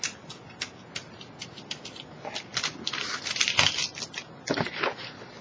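Craft foil being rubbed onto a card with a small hand tool: irregular scratchy rubbing strokes and light taps on paper, densest about three seconds in.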